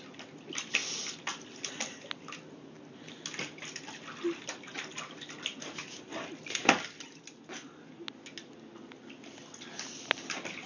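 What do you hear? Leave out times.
Border collie puppy splashing and drinking water in a plastic bowl: irregular splashes and drips.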